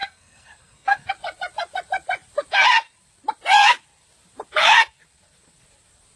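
Chicken clucking: a quick run of about ten short clucks, followed by three loud squawks about a second apart.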